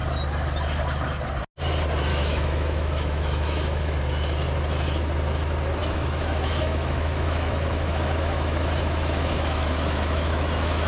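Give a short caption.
Heavy diesel engine of earthmoving machinery running with a steady low drone under a noisy mechanical rattle.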